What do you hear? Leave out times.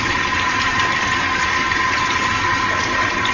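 Cigarette-tar liquid boiling hard in an aluminium saucepan over a gas burner: steady bubbling with small pops as the last water boils off and thick tar is left.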